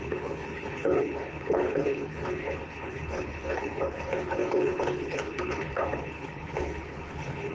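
Light clicks and taps, a dozen or so at irregular intervals, as a needle plate and its screws are handled and seated on the bed of a hand sewing machine during a needle plate fitting.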